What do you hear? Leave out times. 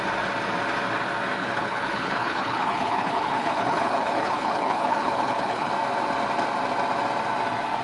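Electric grain mill grinding wheat berries into flour.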